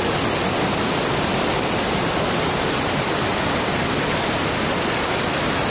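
Fast glacial river rushing over rocks in white-water rapids, a steady unbroken noise of churning water.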